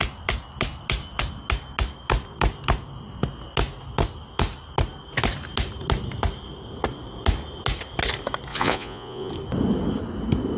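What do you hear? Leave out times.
A Mora knife slicing through jute rope in several rasping cuts over a low steady hum.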